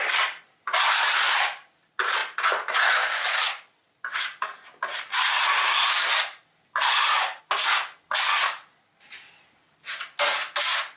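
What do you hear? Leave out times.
Stiff paintbrush scrubbing paint across a board.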